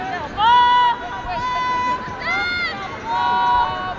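Women lacrosse players shouting short, high-pitched calls to each other during play, four or so drawn-out calls in quick succession. The loudest come about half a second in and again near the end.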